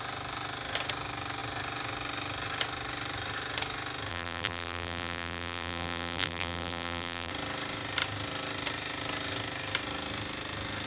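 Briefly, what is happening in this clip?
Mamod toy steam engine driving a model workshop line shaft: a steady mechanical whirr of turning pulleys and spring drive belts.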